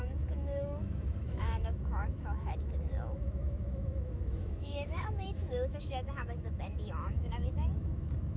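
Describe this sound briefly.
Steady low rumble of road and engine noise inside a moving car's cabin, with a person talking over it.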